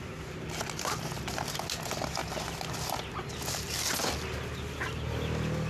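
Chickens clucking in a run of short calls, along with the rustle of woven plastic feed sacks being handled and rolled up.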